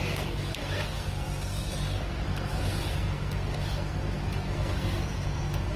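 Hydraulic torque wrench and its pump working a structural steel bolt: a steady low machine hum, with sharp clicks from the wrench about half a second and half a second in.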